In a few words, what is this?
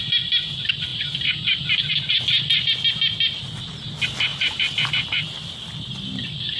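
bird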